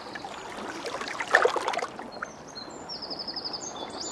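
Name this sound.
river water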